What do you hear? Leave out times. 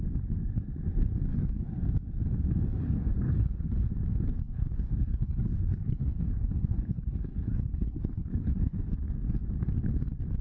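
Motorcycle cruising at steady highway speed: the engine runs at a constant note under a heavy, steady low rumble of wind noise.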